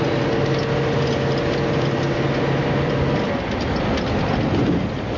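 Engine and road noise of a moving bus heard from inside the cabin: a steady rumble with an engine hum that fades out about three and a half seconds in.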